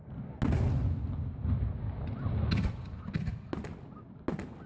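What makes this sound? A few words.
fireworks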